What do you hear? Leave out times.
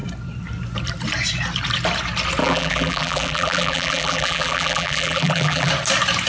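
A watery root beer mixture being stirred by hand in a mixing bowl.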